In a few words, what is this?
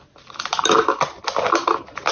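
household sounds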